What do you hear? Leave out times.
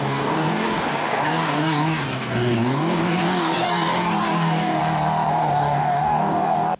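A rally car's engine revving hard on a gravel stage, its pitch climbing and dropping through gear changes, over a steady hiss of tyres on loose gravel.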